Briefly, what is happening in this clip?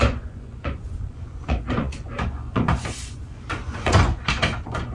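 Irregular faint clicks, knocks and rustles of handling a corded electric hot comb and running it through a wig's hair.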